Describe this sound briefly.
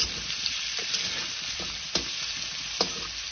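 Sliced onions sizzling in hot oil in a steel karahi, stirred with a flat metal spatula that scrapes and clinks against the pan at irregular intervals.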